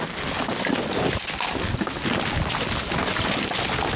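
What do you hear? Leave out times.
Footsteps and field-gear handling on dry, leaf-littered ground: scattered clicks, scuffs and knocks as a mortar aiming stake is set into the earth.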